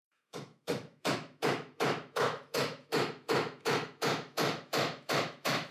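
A hammer driving a wooden dowel peg through a drawbore hole in a cherry breadboard end, in a steady run of sharp knocks at about three blows a second.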